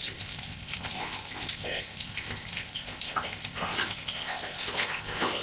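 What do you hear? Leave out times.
Sliced onions sizzling and crackling in hot oil in a steel kadai.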